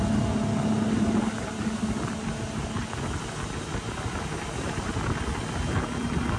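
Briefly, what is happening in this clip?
Boat engine running under a steady rush of noise.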